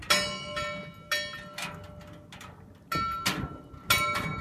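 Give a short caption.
Bell on a green navigation buoy, its clappers swung by the sea, striking at irregular intervals, about a dozen times. Each clang rings on with several clear tones before the next, over a low wash of sea noise.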